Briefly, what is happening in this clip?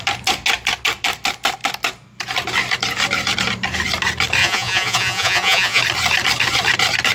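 Wire balloon whisk beating eggs in a plastic bowl.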